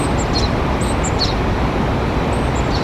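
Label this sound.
Japanese tit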